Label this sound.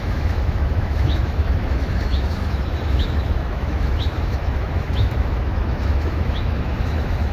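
bird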